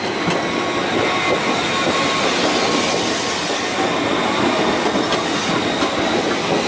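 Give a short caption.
Train wheels and bogies rolling slowly over a railway turnout, heard close up: a steady rumble with repeated clacks as the wheels cross the switch and rail joints.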